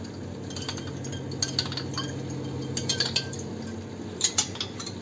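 A metal spoon stirring iced drinks in glasses, clinking against the glass and the ice cubes in a string of irregular clinks, a few of them louder.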